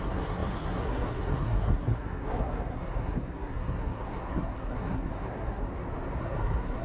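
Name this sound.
car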